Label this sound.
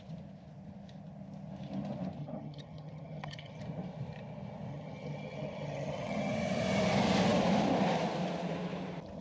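traffic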